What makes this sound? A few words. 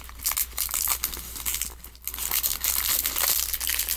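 plastic bag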